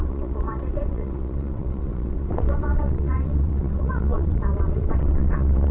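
Car driving on a road, heard from inside the cabin: a steady low rumble of engine and tyres that grows louder toward the end, with faint, intermittent talk underneath.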